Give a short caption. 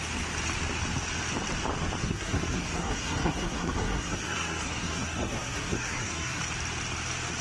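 Motorcycle engine running steadily while riding at cruising speed, with wind buffeting the microphone in irregular gusts.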